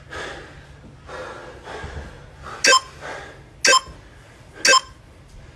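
Heavy breathing between push-up sets, then a workout interval timer beeps three times a second apart as it counts down, and a loud continuous tone starts near the end.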